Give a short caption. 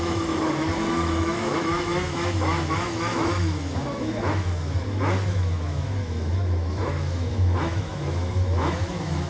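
Small 175 cc stock-class motorcycle engines revving at a drag-strip start line.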